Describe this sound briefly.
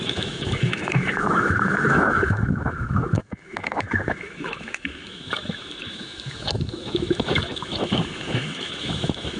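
Underwater noise picked up by a snorkeler's camera: a continuous rushing and sloshing of water, full of small crackling clicks, with a steady high whine.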